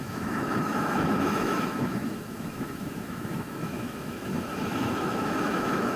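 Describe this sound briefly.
Ocean surf washing onto a sandy beach, with wind on the microphone.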